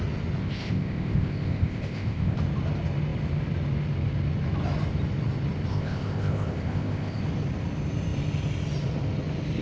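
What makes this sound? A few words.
excavator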